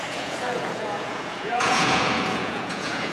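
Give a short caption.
Ice hockey play in a rink: players' voices and noisy scrapes of skates on the ice.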